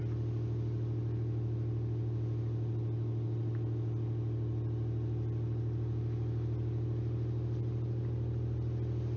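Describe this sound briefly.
Lobster boat's diesel engine running steadily under way, a loud constant drone with a strong low hum.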